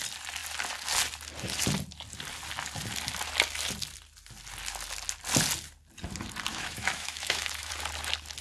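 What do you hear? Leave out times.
Floam slime thick with tiny foam beads being kneaded and squeezed by hand, giving dense crunchy crackling with sharp pops and clicks.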